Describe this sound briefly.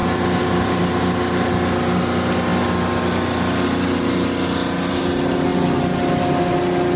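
Detroit Diesel 450 kW generator set's diesel engine running steadily at its constant governed 1800 rpm speed, a loud even drone with no change in speed.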